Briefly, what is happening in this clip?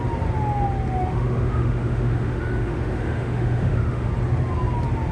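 Fire engine's siren wailing, heard from inside the cab.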